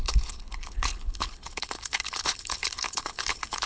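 Hard plastic lures and treble hooks clicking and rattling against a clear plastic tackle box as a Rapala minnow lure is picked out of it: a rapid, irregular run of small clicks.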